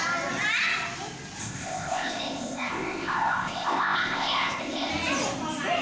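Young children's high voices chattering and calling out while they play, with the loudest cry about a second in.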